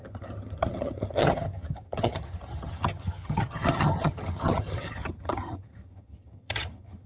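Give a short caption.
Cardboard box opened and handled by hand.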